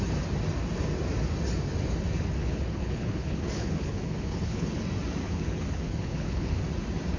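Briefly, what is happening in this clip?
CSX freight train rolling past with a steady low rumble.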